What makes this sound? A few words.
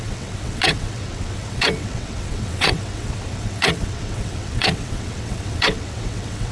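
clock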